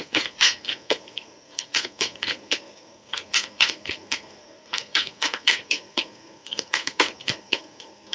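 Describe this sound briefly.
A deck of oracle cards shuffled by hand.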